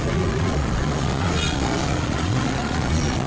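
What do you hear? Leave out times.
Busy road traffic, vehicle engines and tyres running steadily.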